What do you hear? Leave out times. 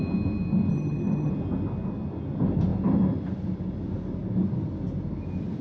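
VIRM double-deck electric train running, heard from the driver's cab: a steady low rumble with knocks of the wheels over rail joints and points.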